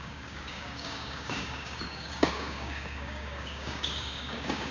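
Tennis ball being struck and bouncing on an indoor hard court, with a sharp crack a little under two and a half seconds in and short high sneaker squeaks.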